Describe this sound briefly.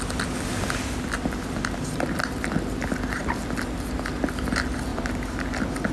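Two puppies licking and nibbling an ice lolly: a run of soft, wet, irregular clicks and smacks over a faint steady hum.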